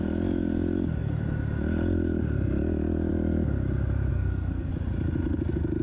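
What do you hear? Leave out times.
Dirt bike engine heard from the rider's seat, revving up and down as it accelerates, shifts and backs off.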